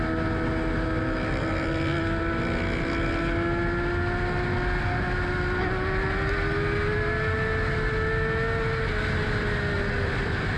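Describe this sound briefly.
2012 Kawasaki ZX-6R inline-four sport bike engine running through an M4 Tech 1 aftermarket exhaust while being ridden, with wind rushing over the microphone. The engine note sinks slowly as the bike eases off.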